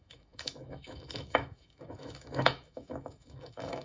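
Raw crab being pulled apart by gloved hands: irregular crackling and tearing as shell, gills and flesh are broken away, with a couple of louder snaps midway.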